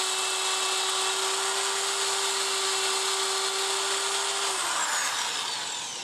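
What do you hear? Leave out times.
Electric right-angle drill with a sanding pad, power-sanding a workpiece that is spinning on a wood lathe.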